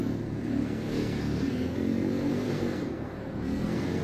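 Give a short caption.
Small motorbike engines running and revving close by, over a low rumble of wind and road on the microphone.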